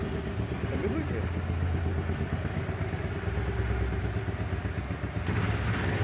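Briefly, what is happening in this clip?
1990 Yamaha XTZ750 Super Ténéré's parallel-twin engine idling steadily.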